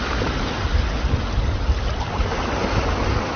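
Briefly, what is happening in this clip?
Small sea waves lapping and washing over rocks and sand in shallow water, with wind buffeting the microphone.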